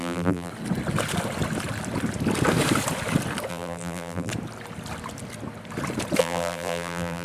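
Hooked carp thrashing and splashing at the water's surface as it is played toward the bank, in irregular splashes with one sharp, louder splash about six seconds in.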